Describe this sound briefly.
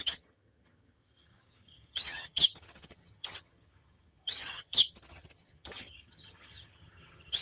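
Orange-headed thrush (anis merah) singing.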